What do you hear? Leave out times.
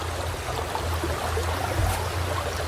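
Shallow, rocky forest stream running in a steady, even rush of water, with a few faint clicks.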